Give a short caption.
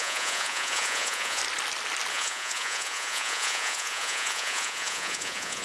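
Studio audience applauding.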